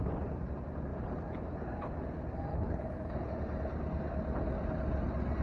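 Antique truck's engine running as it drives slowly up, a steady low rumble, with a faint steady whine from about two and a half seconds in until near the end.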